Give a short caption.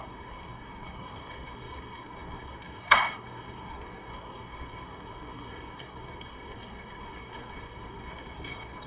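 Tamarind water dripping through a small metal strainer into a clay pot of curry, with a few light clinks and taps of the strainer against the pot.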